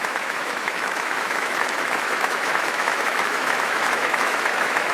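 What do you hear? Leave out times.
Large crowd applauding in a long, sustained ovation.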